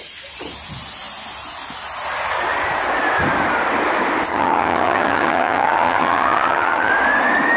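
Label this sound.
siren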